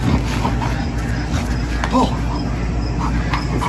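A German Shepherd–Rottweiler mix dog making soft sounds as she tugs on a toy in a game of tug-of-war.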